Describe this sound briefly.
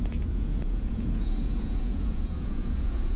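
Denver & Rio Grande Western No. 340, a C-19 class 2-8-0 steam locomotive, standing with a steady low rumble.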